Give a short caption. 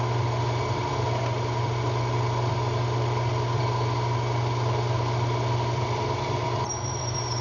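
Milling machine spindle running with a twist drill boring into 3/4-inch stainless steel round stock.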